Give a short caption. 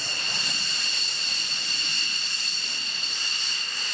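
Embraer A-29 Super Tucano turboprop taxiing, its engine and propeller running with a steady low drone that falls slightly in pitch as it passes.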